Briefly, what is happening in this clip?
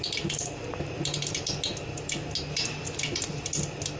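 Hot cooking oil crackling and spitting in a pan as it heats for frying pakoras: many sharp, irregular pops over a steady hiss.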